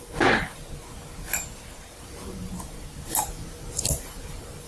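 A few faint, sharp clicks spread over several seconds from a computer mouse and keyboard, as text in a document is selected and deleted.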